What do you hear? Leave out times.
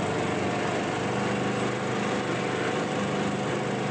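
Small outboard motor running steadily at an even pitch, driving an aluminium boat along the river.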